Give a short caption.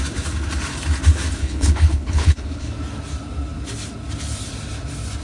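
A paper tissue and fingers rubbing and working inside a front-loading washing machine's rubber door seal, with scattered soft knocks and handling bumps.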